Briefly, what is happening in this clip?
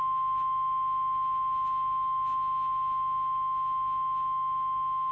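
Emergency Alert System attention signal.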